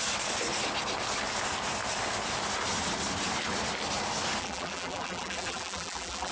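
Wet-and-dry sandpaper, 1000 grit and wet, rubbed by hand over a Model T Ford's rusty steel fenders, making a steady scratchy rubbing. The paper is only scuffing the roughness off the surface rust, not cutting down to bare metal.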